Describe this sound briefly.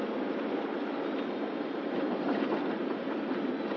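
Steady road noise inside a van's cab cruising on a motorway: tyres on the concrete surface and the engine running at even speed.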